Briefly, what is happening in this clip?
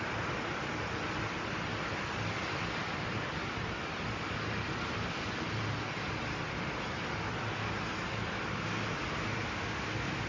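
Steady wind rushing over the microphone.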